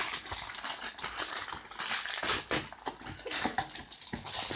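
Plastic mailing bag crinkling and rustling in short, irregular crackles as a boxed item is pulled out of it by hand.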